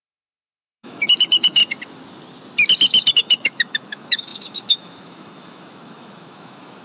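Bald eagle calling: three runs of rapid, high, piping chitter notes, the first two long and loud and the last shorter, over faint background noise.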